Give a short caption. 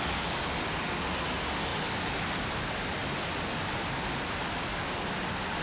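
Go-kart engines running as karts lap an indoor track: a loud, constant, echoing din with a faint engine note rising and falling as karts pass.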